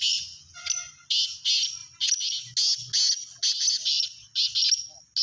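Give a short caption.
Several caged francolins (teetar) calling together: a fast run of short, harsh, high-pitched notes, overlapping and repeated without a break.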